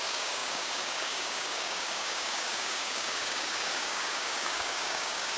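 Steady, even rush of stream water flowing over rocks.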